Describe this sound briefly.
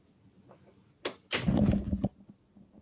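A door being opened and shut: a latch click.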